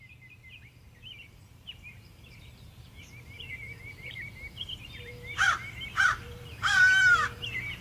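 Outdoor ambience of small birds chirping throughout over a low steady hum, with three louder, harsher bird calls in the second half: two short ones around five and a half seconds in and a longer, loudest one about six and a half seconds in.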